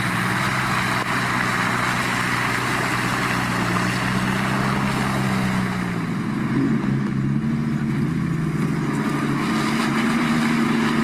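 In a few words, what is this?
4x4 engine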